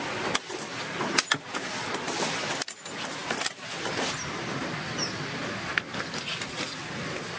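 Sharp knocks and clacks of freshly cut wooden poles being handled and shouldered, a handful of separate strikes over a steady background hiss.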